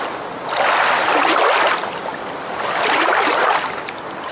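Small sea waves washing in and out over a pebble shoreline right at the microphone, swelling twice about a second and a half apart.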